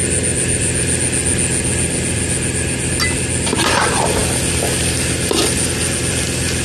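Metal spoon scraping and clinking against a cooking pot while the curry is stirred, with a few scrapes about three and a half seconds in and one sharp clink about five and a half seconds in, over a steady background hum.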